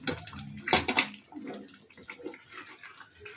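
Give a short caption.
Wooden spatula stirring and turning chicken pieces in thick gravy in a metal pot: wet squelching and sloshing, with a few knocks of the spatula against the pot.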